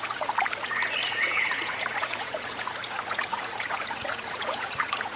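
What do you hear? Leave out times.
Shallow water trickling steadily, full of small ticks and splashes. A few brief higher-pitched sounds rise over it now and then.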